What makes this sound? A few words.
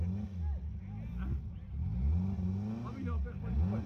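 car engine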